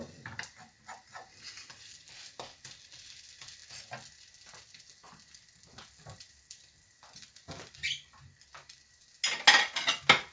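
Mushroom omelette sizzling and crackling in a skillet over a gas flame. A little over nine seconds in, a short, loud clatter of dishes.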